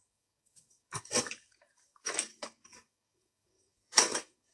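Plastic crab-stick packet crinkling as it is handled, in three short rustles, the loudest near the end.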